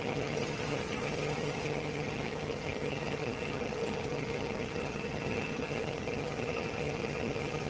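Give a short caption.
Disc sander running with a steady hum while the ends of a segmented wood pen blank are pressed against the sanding disc to take off built-up CA glue.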